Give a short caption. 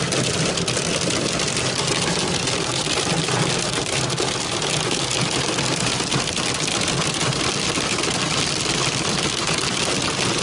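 Heavy rain mixed with hail beating on a car's windshield and roof, heard from inside the cabin: a dense, unbroken clatter of impacts with a steady low hum underneath.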